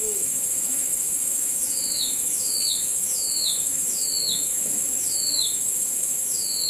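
Steady, high-pitched drone of insects, with a bird repeating a short falling call about six times from about one and a half seconds in.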